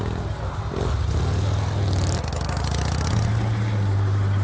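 Engines of a touring motorcycle and classic muscle cars running, a low steady note that gets louder about three seconds in.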